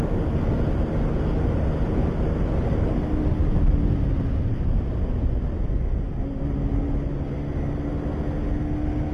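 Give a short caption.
Yamaha Factor motorcycle's single-cylinder engine held at a steady high drone near top speed, about 140 km/h, with heavy wind rush on the microphone.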